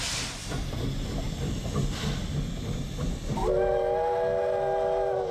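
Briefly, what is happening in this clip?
Narrow-gauge steam locomotive No. 18 moving slowly, hissing steam with a few irregular exhaust puffs.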